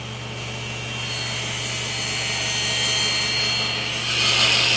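Powermatic 10-inch cabinet table saw running with a steady motor hum while a Douglas-fir 2x4 is fed into the blade. It cuts a narrow kerf along the board, the first of two cuts for a rabbet. The cutting noise builds from about a second in and is loudest over the last second.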